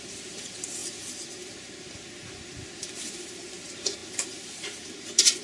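Electric wok steamer running with a steady low noise of water steaming underneath, with a few light clicks and taps, the sharpest about five seconds in.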